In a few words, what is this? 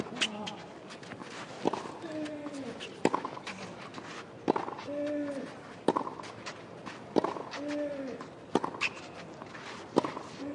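tennis rally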